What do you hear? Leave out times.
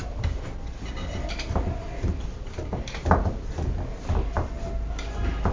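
Hands pressing and spreading soft pastry dough into a round baking pan: soft rubbing with scattered light taps and knocks of fingers against the pan.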